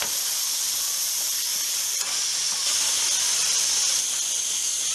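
Steam hissing steadily from a narrow-gauge steam locomotive, a little louder for about a second from around three seconds in.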